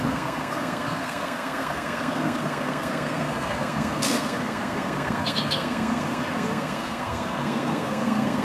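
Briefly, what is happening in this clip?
Engine of a parked Toyota van ambulance idling steadily, with a few short high chirps now and then.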